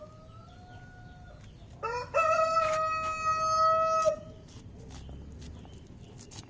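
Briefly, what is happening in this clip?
Roosters crowing: a fainter crow first.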